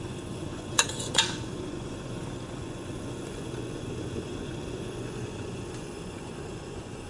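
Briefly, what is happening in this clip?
Cherry syrup boiling in a stainless steel saucepan, a steady bubbling hiss.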